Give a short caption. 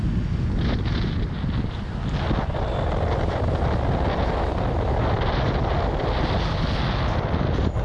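Steady, loud wind rush on a helmet-mounted microphone from riding a fast electric scooter.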